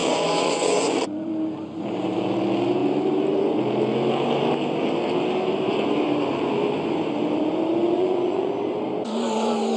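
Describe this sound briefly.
A pack of V8 racing saloons at full race pace, several engine notes overlapping, each rising through the revs and dropping at gear changes.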